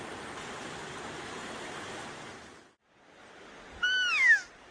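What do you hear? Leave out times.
Steady rush of a fast-flowing, swollen creek, which cuts off suddenly.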